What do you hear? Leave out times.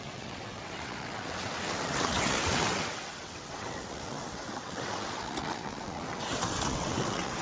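Sea surf: waves breaking and washing up the beach.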